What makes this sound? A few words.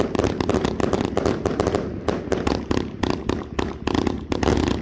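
firework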